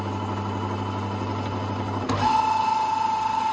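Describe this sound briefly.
Emco Emcomat 7 lathe running under its single-phase electric motor.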